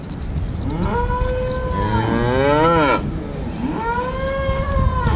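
Cattle mooing: two long moos. The first rises in pitch, is the loudest, and breaks off abruptly about two and a half seconds in. The second follows a moment later and rises, then falls.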